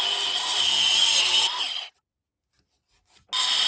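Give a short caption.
DeWalt 20V MAX cordless angle grinder with a thin disc cutting into a plastic header-panel tab, a steady whine over grinding noise.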